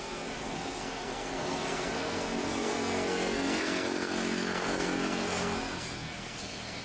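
A motor vehicle engine running nearby, growing steadily louder for a few seconds and then fading away.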